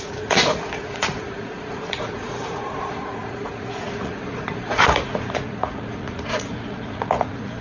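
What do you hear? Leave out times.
Cooked king crab shell being broken apart by hand.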